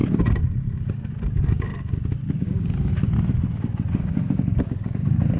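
Trial motorcycle's single-cylinder engine running steadily at low revs close by, with a rapid chattering beat.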